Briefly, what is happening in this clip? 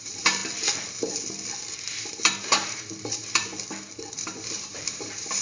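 Sliced onion, shallots and tomato frying in oil in a metal pan, with a steady sizzle, while a spatula stirs them and scrapes and clicks against the pan many times.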